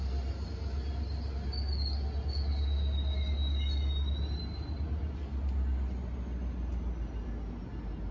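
Metrolink commuter train's bilevel coaches rolling past at the platform. There is a heavy low rumble that eases off about seven and a half seconds in, and a thin, high metallic squeal that sounds from about one and a half to four and a half seconds in.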